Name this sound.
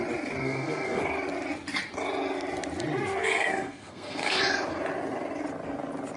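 dog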